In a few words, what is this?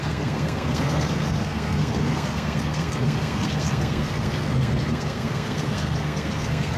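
rain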